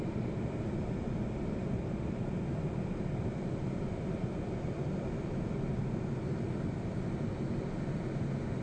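Steady low rumble of engine and road noise inside a moving bus, even throughout.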